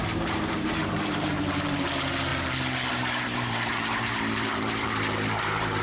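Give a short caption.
P-51D Mustang's Packard Merlin V12 engine and propeller at speed during a flypast.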